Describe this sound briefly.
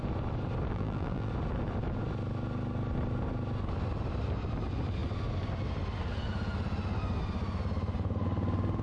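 Pulley-swapped 1996 Murray lawn tractor's 12 hp Briggs & Stratton engine running hard while the tractor drives along a road.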